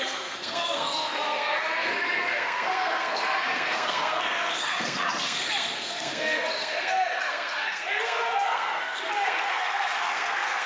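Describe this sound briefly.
A basketball dribbling and bouncing on a hardwood gym floor during a game, with players' and spectators' voices echoing in the large hall.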